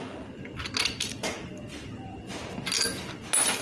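Small metallic clicks and scrapes of a new spark plug being fitted into a motorbike engine's cylinder head, with a few sharper clicks about three seconds in.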